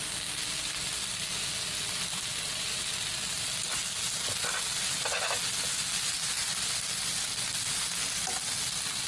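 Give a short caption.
Sausage and onion slices sizzling in a frying pan with a steady hiss, while tongs turning them give scattered clicks and taps against the pan.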